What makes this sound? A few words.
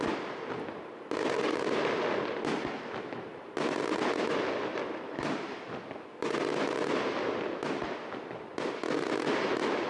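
fireworks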